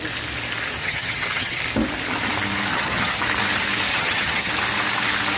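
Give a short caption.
Flour-dusted fish pieces deep-frying in a pan of hot oil: a steady hiss.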